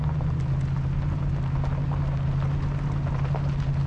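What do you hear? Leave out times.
Pickup truck driving slowly over a rough gravel road: a steady engine hum, with the tyres crunching and popping on loose stones.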